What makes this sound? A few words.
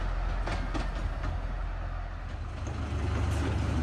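diesel locomotive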